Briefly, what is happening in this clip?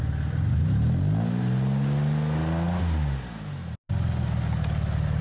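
Off-road buggy's engine revving up and down over and over as it works through deep mud.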